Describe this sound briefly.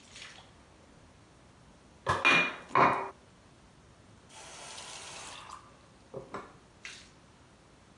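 Water from a bathroom sink tap running and splashing while a dish is washed, with small clinks and knocks.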